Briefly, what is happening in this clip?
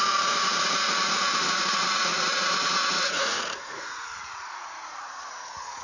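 Power drill boring into a concrete slab through a post's steel base plate. A short run that winds down with a falling whine.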